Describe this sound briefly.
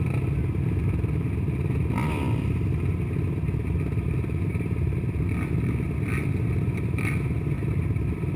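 A line of 450-class race quads idling on a motocross start line, engines running steadily.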